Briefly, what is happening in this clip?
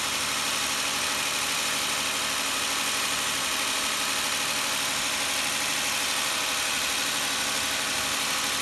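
Infiniti I30's 3.0-litre V6 idling steadily while Seafoam spray is drawn into the intake through a vacuum line, with a steady airy hiss over the engine.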